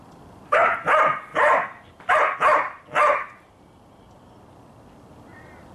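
A dog barking six times in quick succession, in two runs of three.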